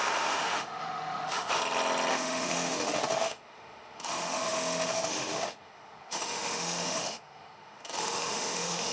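JET mini wood lathe running while a turning tool cuts a spinning wood blank in repeated passes. Each cut is a harsh scraping rush lasting one to two seconds, with the lathe's steady motor hum in the short gaps between them.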